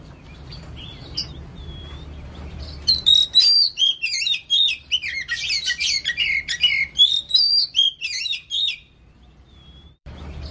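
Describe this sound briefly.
Oriental magpie-robin singing.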